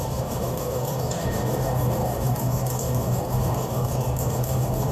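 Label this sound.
chime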